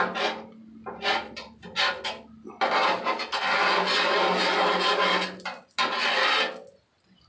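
Metal spatulas scraping across a flat-top griddle: about six short scrapes, then one long scrape of about three seconds, and one more short one.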